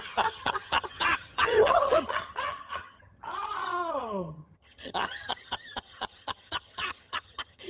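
People laughing and chattering, with one long voice sliding down in pitch about three and a half seconds in.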